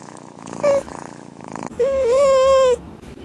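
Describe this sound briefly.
Domestic cats in a string of short clips: a few meows.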